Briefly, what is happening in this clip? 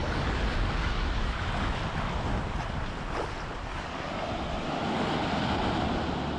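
Surf breaking and washing on a beach, with wind buffeting the microphone.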